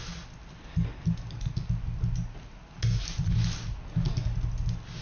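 Computer keyboard keystrokes: a few separate taps, then a quick burst of typing about two and a half seconds in, and more taps near the end.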